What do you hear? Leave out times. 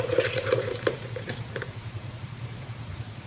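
Thick flaxseed gel being poured from a pot into a handheld mesh strainer over a plastic bowl. The pouring is quiet.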